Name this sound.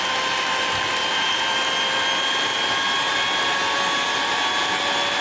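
electric mixer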